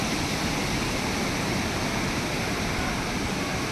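Sea surf breaking and washing up a sandy beach: a steady rushing noise of waves.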